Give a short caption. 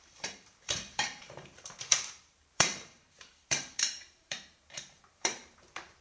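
Sharp clicks and knocks, about a dozen at irregular intervals, from an office chair's casters being worked loose and pulled out of its chrome five-star base.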